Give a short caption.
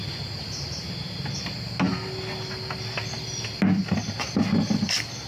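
Steady high-pitched insect drone, with a few knocks and clatters of gear being handled.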